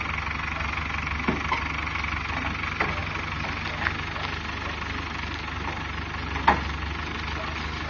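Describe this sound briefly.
Diesel engine running steadily at low revs while pulling a heavy tandem-axle trailer down steel loading ramps, with a few sharp metallic clanks.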